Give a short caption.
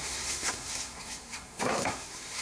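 Plastic wrapping rustling and crinkling as a Camp Chef Triton 5L tankless water heater is unwrapped and handled, with a few sharp knocks from the unit being bumped.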